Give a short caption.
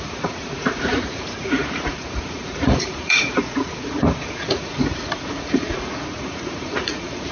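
Light, scattered clicks and clinks of a ladle knocking against a glass bowl and the stockpot while foam is skimmed off boiling beef stock.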